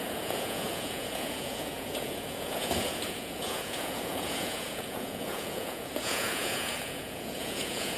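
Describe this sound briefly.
Ice hockey rink ambience during play: a steady noisy wash with scattered sharp clacks of sticks and pucks on the ice.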